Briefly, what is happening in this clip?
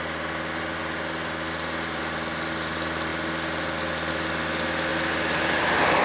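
Ursus C-360 tractor's diesel engine running steadily under heavy load as it hauls a 14.5-tonne trailer uphill.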